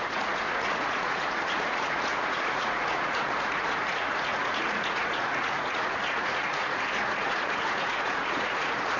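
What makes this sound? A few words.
applause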